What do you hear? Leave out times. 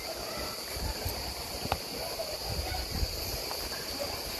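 A steady, high-pitched chorus of insects chirring, with low, uneven thumps of footsteps on the forest path underneath.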